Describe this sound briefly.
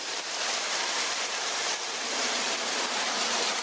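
Several O-gauge three-rail toy trains running on tubular metal track, a steady rolling clatter and motor whir.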